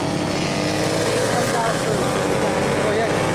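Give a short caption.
Small racing engines running steadily as several small race vehicles lap a dirt track.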